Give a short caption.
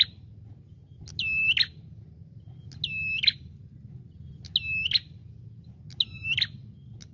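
Caged ashy tailorbird (prenjak kepala merah) calling tirelessly.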